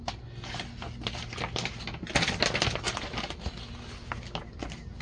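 Stiff paper crackling and rustling as a folded paper map is handled and opened out, thickest around the middle.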